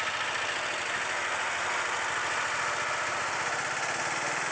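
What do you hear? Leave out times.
Road traffic.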